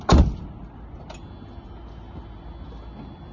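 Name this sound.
diesel engine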